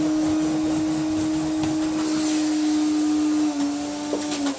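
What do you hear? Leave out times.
Vacuum cleaner running with a steady hum as its hose nozzle is worked over a dusty carpet-covered workbench.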